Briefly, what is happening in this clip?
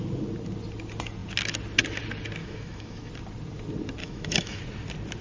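Fallow deer bucks' antlers clacking and rattling together as they lock and push, with several sharp clacks.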